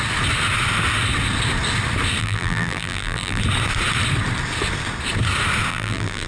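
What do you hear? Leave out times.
Wind buffeting a body-mounted action camera's microphone, with water hissing and slapping under a kiteboard riding fast over choppy water.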